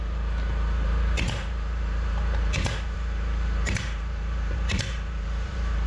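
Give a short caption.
Pneumatic nail gun firing nails into a wooden floor trim strip.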